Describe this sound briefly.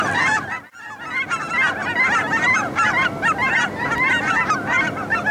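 A flock of wild geese honking, many calls overlapping.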